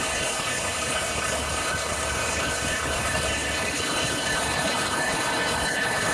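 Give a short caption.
Electric drive of a LeBlond Regal Servo Shift engine lathe running steadily with the spindle at rest: an even machine whine made of several tones over a low hum.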